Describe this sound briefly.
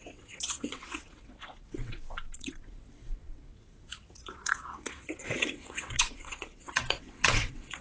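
A man chewing and biting a mouthful of spiced yellow rice and chicken, with many short, sharp mouth clicks and wet smacks.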